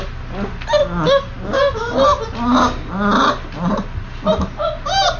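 Basset hound puppies, about a month old, whining and yelping: many short squeals that rise and fall in pitch, coming in quick succession with a few overlapping.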